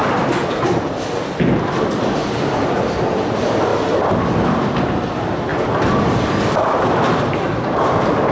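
Steady din of a busy bowling alley: balls rolling down the lanes and pins clattering across many lanes at once, with a sharp knock about one and a half seconds in.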